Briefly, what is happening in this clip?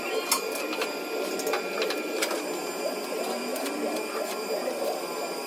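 Arc welding on a steel angle-iron frame, heard from a few metres away: a steady whine with scattered sharp clicks and crackles.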